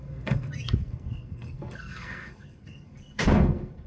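A heavy wooden restroom door being pushed open and swinging shut, with a couple of knocks about half a second and a second in and a loud bang near the end, over a steady low hum.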